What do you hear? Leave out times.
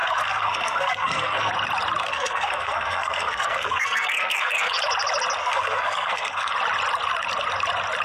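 Steady running water, a trickling stream.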